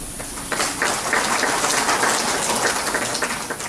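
Audience applauding. The clapping breaks out about a second in and thins out toward the end.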